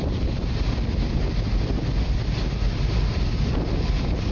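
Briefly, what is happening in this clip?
Wind buffeting the microphone aboard a fast-moving ferry: a steady, loud low rumble over the rush of water and the ship's running noise.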